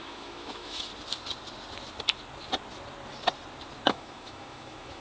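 Hands working in dry soil and twigs: scattered light clicks and rustles, with two sharp knocks close together about three and a half seconds in.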